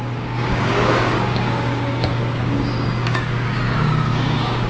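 Steady electrical hum and mechanical noise from a claw machine as its claw drops into the prize pile, with a few faint clicks and a short rising tone near the end.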